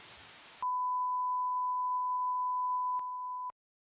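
A burst of TV static hiss, then a steady pure test-tone beep at about 1 kHz. The beep lasts about three seconds, drops in level shortly before the end and cuts off suddenly.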